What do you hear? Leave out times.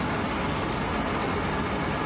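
Continuous carbonization furnace line running: a steady, unbroken machinery noise from its electric drive motors and conveyors.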